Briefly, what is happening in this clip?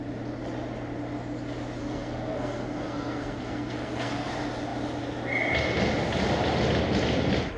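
Ice rink ambience during play: a steady low hum with faint, scattered skate and stick sounds.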